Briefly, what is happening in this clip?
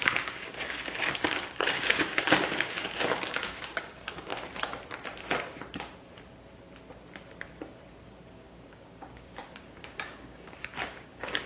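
Paper bag of bread flour crinkling and rustling as it is handled and opened.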